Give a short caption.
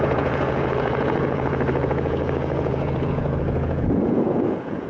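Robinson R44 Raven II helicopter hovering low, its rotor and six-cylinder Lycoming piston engine making a steady drone with a deep hum underneath.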